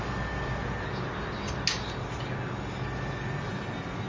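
A single sharp metallic click about two seconds in, as a hand works the steel mechanism of a homemade PCP air rifle, over a steady low hum and hiss.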